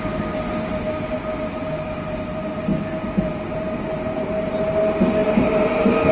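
PESA Elf (class 27WEb) electric multiple unit pulling out of the station: a steady electric whine from its traction drive that rises in pitch near the end as it accelerates. From about four and a half seconds in, the wheels give a rhythmic knocking that grows louder as the cars pass.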